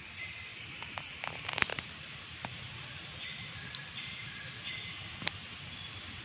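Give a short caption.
Steady high insect drone with a low rumble underneath, broken by a few sharp clicks.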